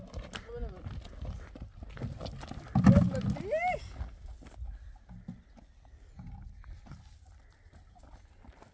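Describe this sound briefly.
People's voices that the recogniser did not turn into words, over scuffing and thumps.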